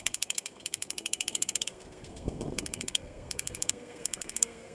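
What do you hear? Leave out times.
Small carving chisel struck with a wooden mallet, cutting into a wooden relief panel.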